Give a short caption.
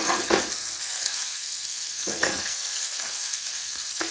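Steaks frying in oil in a pan over medium heat, a steady sizzle, with repeated clinks and knocks of kitchen utensils being handled in an open drawer.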